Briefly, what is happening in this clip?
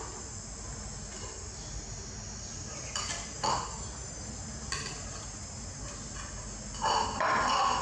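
A plastic plate and a plastic baby bottle knock and clatter on a tiled floor as a young monkey handles them, in scattered single knocks and two bunches of rapid clatters. Under them runs a steady high-pitched drone of insects.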